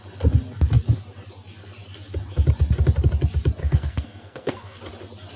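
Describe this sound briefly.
Computer keyboard being typed on in short, irregular bursts of keystrokes.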